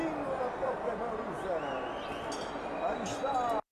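Men's voices talking over a faint stadium background; the sound cuts off suddenly near the end.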